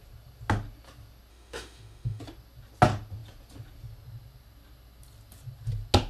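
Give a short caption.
Trading cards being handled and tapped down on a table: scattered sharp clicks.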